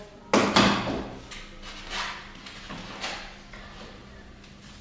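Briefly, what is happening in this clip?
Staple gun firing staples through canvas into a wooden stretcher frame.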